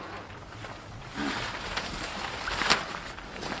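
Pop-up tent's fabric door being unzipped and pulled open: a rustling scrape from about one and a half seconds in until near the end, with a sharp click near three seconds.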